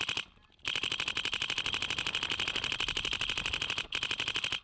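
Dye DM12 paintball marker firing rapid streams of shots, about a dozen a second: a short burst at the start, then after a pause of about half a second a long burst of some three seconds, broken once briefly near the end.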